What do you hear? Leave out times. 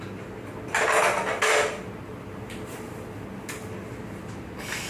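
Wooden toy train pieces clattering against each other and the wooden floor.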